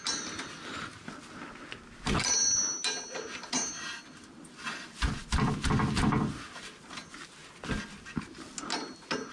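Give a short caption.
Metal clinks and knocks of hand work on a flywheel's bolts: bolts and tools tapping against the steel.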